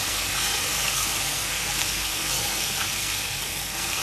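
Onions, tomato and ground spices sizzling steadily in oil in a non-stick frying pan as they are sautéed, stirred with a spatula that scrapes lightly a few times.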